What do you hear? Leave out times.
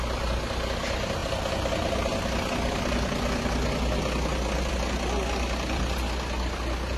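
A large vehicle's engine running steadily with a low rumble, and a sharp knock late on.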